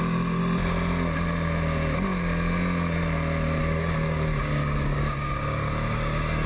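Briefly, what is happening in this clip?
Honda VTR's V-twin engine heard on board while riding, with wind rushing over the microphone.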